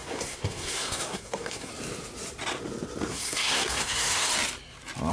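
Cardboard box flaps being folded back and a foam packing sheet handled: scattered rustles and taps, with a louder scraping rustle about three and a half seconds in. A short voice-like whine near the end.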